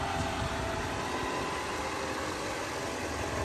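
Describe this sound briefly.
Chevrolet Kodiak truck's engine idling steadily, running with the back half of its exhaust system removed.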